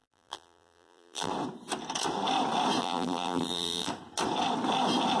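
Starter motor of a Massey Ferguson 85X tractor cranking its engine in two bouts, each begun or ended with a sharp click, without the engine starting. A battery too weak to start it is the cause.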